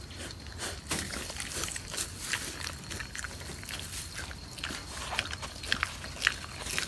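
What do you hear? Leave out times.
Piglet chewing banana from a hand: a long run of faint, irregular clicks from its mouth.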